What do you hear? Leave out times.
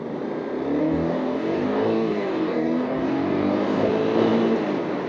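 Honda CBR250 motorcycle engine heard from the rider's helmet, its pitch falling and rising as it is throttled up and down, over steady wind and traffic noise.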